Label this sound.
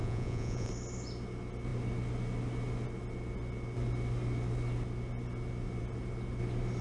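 mechanical hum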